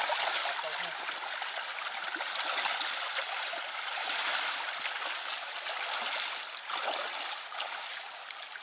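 Mountain river flowing over stones: a steady rush of water, gradually getting quieter toward the end.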